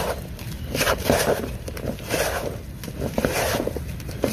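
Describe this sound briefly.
Hands kneading and squeezing a moist carp bait dough with corn kernels in a plastic bowl, giving irregular squelching and rustling.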